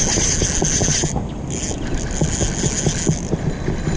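Zebco 33 spincast reel being cranked to bring in a hooked fish: a high whirring from the reel in three stretches of about a second each, with scattered light clicks.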